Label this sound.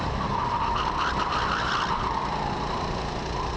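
go-kart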